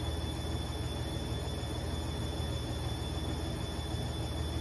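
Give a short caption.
Candy front-loading washing machine running steadily, its motor and drum giving a constant low hum with a steady high whine on top as the drum turns through a load thick with foam: the machine is stuck in suds lock from too much detergent foam.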